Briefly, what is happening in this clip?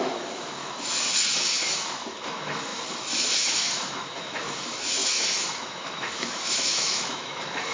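Single-cylinder Corliss mill steam engine built by Douglas & Grant of Kirkcaldy, started on steam.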